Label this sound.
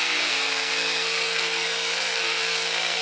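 woodworking tools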